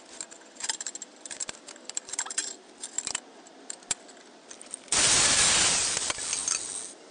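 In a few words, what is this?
angle grinder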